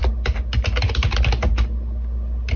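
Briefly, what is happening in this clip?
Typing on a Logitech computer keyboard in short bursts.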